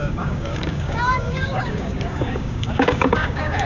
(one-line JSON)
{"title": "Berlin, Gleisdreieck", "date": "2011-11-12 13:15:00", "description": "skaters excercising. the huge and fascinating area at Gleisdreieck is slowly developed into a park.", "latitude": "52.50", "longitude": "13.37", "altitude": "39", "timezone": "Europe/Berlin"}